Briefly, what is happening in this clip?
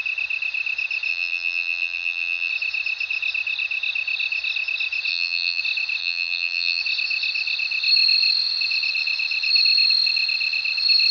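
Japanese bell crickets singing: a steady, pulsed chirring chorus, with louder ringing trills that swell in and fade several times.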